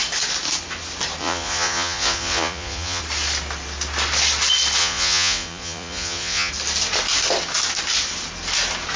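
Thin paper pages of a Bible rustling and being turned by hand, a run of short, irregular crinkling sounds, over a low steady hum.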